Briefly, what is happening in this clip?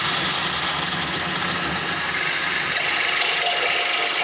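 Cordless drill running at full speed, spinning a wooden dowel through the cutting hole of a dowel-making jig: a steady motor whine over the rough scraping of wood being cut. The jig's blade is tearing chunks out of the wood rather than turning a clean dowel.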